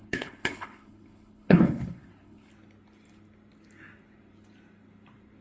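Two light taps, then a single dull thump about one and a half seconds in as a plastic mixing bowl is set down on a table; after that, faint soft sounds of hands stirring chopped vegetables in a glass bowl.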